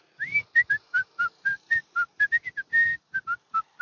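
A person whistling a short tune of quick, separate notes that hop up and down in pitch, with one note held a little longer about three seconds in.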